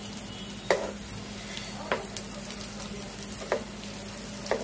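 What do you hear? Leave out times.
Fish spring rolls sizzling steadily in hot oil in a nonstick frying pan, with a metal spatula clicking and scraping against the pan a dozen or so times as the rolls are turned.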